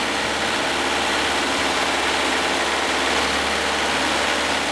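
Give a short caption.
Hürlimann D70 tractor's diesel engine running steadily as the tractor drives along.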